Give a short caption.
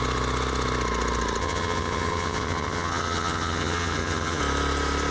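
Small 4-horsepower Chinese outboard motor running the canoe under way.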